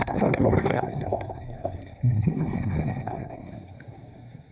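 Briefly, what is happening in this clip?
Scuba diver breathing through a regulator underwater.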